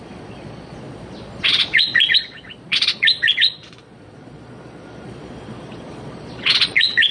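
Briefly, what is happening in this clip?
Stripe-throated bulbuls calling.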